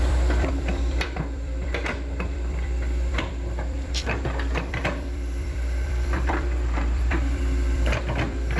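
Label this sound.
excavator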